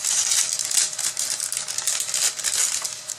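Crinkling of a clear plastic packaging bag and quick irregular clicks as a tiny craft piece is handled over it.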